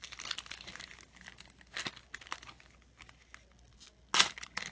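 Foil card-pack wrapper crinkling in the hands as it is pulled open and the cards are slid out, with irregular crackles and one loud, sharp crackle near the end.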